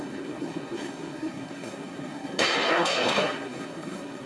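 A single loud, ringing metallic clang about two and a half seconds in, lasting under a second, as the steel torsion bar strikes something hard. Underneath is the steady hum of a running propane forge.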